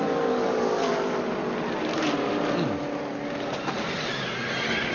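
Stock car V8 engines passing on the track, their pitch gliding downward, over a steady wash of track noise.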